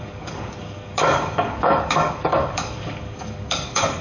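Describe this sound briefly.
Metal chopsticks stirring beaten egg and chopped leaves in a glass bowl: irregular clinks and scrapes against the glass.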